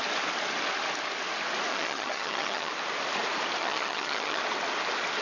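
Mountain stream flowing over stones, a steady rush of water.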